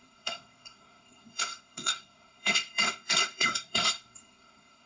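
Metal spoon clinking against a ceramic plate while scooping filling: a few scattered clinks, then a quick run of sharp clinks about three a second in the second half.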